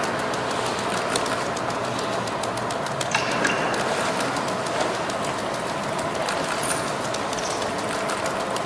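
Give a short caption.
Five juggling balls being caught and thrown at speed by hand.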